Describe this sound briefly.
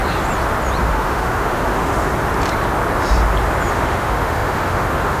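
Outdoor ambience.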